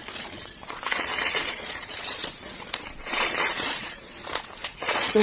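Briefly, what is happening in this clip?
Small Tibetan-silver metal charms clinking and rattling against each other as they are scooped up and dropped into a clear plastic bag, with the plastic crinkling; the jingling comes in several bursts.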